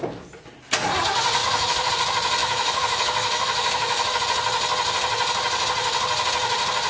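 Ford 351 Windsor V8 being cranked over by its starter motor, starting about half a second in, with an even, fast chugging rhythm that never catches and runs up. It is a first start, cranking to draw fuel through the mechanical pump to the dry carburettor, and the engine gets no spark because the coil's high-tension lead to the distributor is disconnected.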